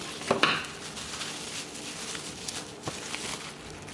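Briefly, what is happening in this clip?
A metal 3D-printed gear and its packaging being handled.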